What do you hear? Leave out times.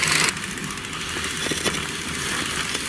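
Toy car-carrier truck pushed by hand across the floor, its small plastic wheels rolling with a fast, steady clicking rattle.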